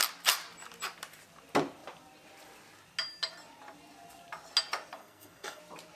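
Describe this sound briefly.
Irregular metallic clinks and taps of hand tools and parts being handled on an engine's timing end, during adjustment of the exhaust camshaft timing with a cam locking tool.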